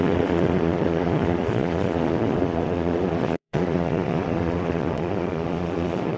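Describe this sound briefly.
Steady drone of a lorry cab at motorway speed: engine and tyre noise heard from inside the cab.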